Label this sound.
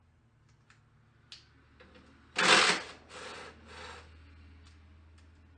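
cordless drill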